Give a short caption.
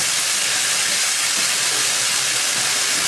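Stir-fried vegetables and stock sizzling steadily in a hot wok over a high flame, with the liquid hissing as it boils and a spatula stirring.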